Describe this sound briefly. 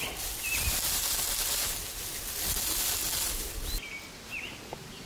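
Dry grass crushed and rubbed between the hands to work it into a tinder bundle.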